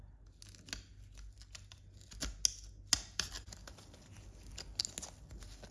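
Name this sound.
hand work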